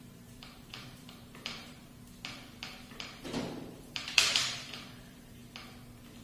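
Fingers handling a plastic wall-mounted soap dispenser bracket: a scattered series of small clicks and taps, a dull knock about three and a half seconds in, then a louder, longer scrape.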